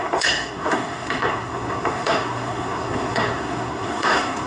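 Ratchet wrench clicking as a socket is worked on an engine pulley bolt: single sharp clicks, about seven of them, irregularly spaced.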